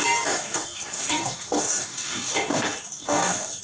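A long metal spoon scrapes and clinks against a steel kadai and a steel bowl as fried potatoes are lifted out of hot oil, with a steady sizzle of the oil underneath. The clinks come at irregular intervals, about eight in all.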